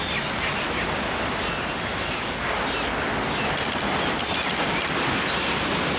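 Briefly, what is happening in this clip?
Surf washing on a beach, a steady rush of noise.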